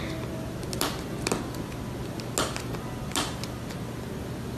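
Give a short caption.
Plastic wrapping on an LOL Surprise doll ball crackling as fingers pick and peel at it.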